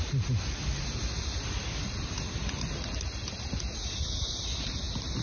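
Piezo igniter of a SOTO gas stove clicking, about half a dozen sharp clicks spread through the second half, without lighting the burner. Sand in the igniter sometimes stops it from sparking.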